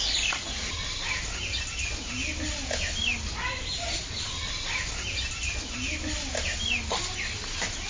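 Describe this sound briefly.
Domestic chickens clucking now and then, with many short, high chirps of small birds.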